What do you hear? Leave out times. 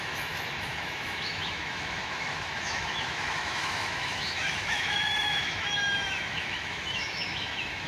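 Freight train of tank cars and hopper cars rolling past with a steady rumble and rail noise.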